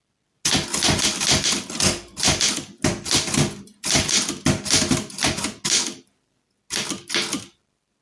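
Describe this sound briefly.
Facit typewriter keys struck in quick runs, with short pauses between the runs.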